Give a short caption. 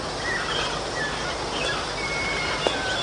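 Forest ambience.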